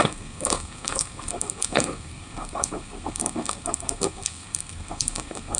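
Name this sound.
tweezers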